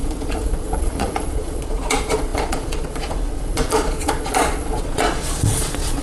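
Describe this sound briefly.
Irregular light clicks, taps and rattles of a cable and plastic housing being handled as an HDMI plug is worked into the port on the back of a computer monitor, over a steady low hum.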